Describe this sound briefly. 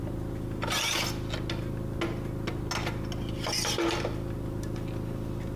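Kitchen knives scraping and clicking as they are slid into and out of their knife block.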